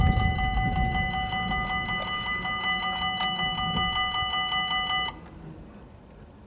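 Level crossing warning bell ringing in rapid, even strokes while the half barriers lower, signalling an approaching train, with one sharp click about halfway through. The bell cuts off suddenly about two-thirds of the way through, as the barriers come fully down.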